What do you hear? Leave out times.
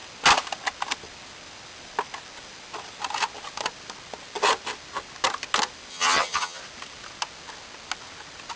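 A run of sharp clicks, taps and crackles as hands work a Swiss Army knife on a wooden spear shaft under a crinkling plastic sheet.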